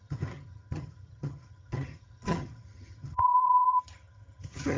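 Repeated dull thumps, about two a second, of a fist pounding peeled bananas in a glass bowl. About three seconds in, the thumps stop and a loud, steady, single-pitch beep sounds for about half a second, like a test-pattern or censor tone.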